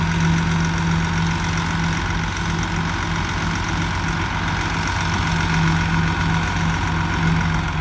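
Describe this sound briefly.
Heavy diesel engine of construction machinery running steadily.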